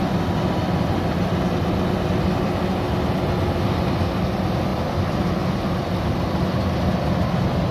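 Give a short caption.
Kubota DC-105X rice combine harvester's diesel engine and machinery running steadily, a constant low hum at an even level.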